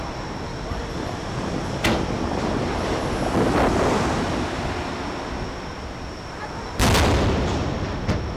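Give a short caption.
Aerial fireworks shells.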